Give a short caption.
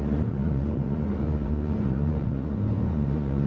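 Charter fishing boat's engine running steadily under way at speed, a constant low drone, with the churning wake and rushing air behind it.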